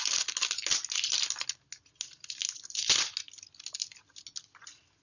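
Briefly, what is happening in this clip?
Plastic outer wrapping on a Toy Mini Brands capsule ball being peeled and torn off by hand: two long stretches of crinkling, with sharp snaps and clicks between them.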